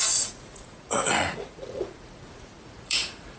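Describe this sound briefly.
Close-miked eating sounds of fried chicken being chewed: scattered crunches, mouth smacks and breaths.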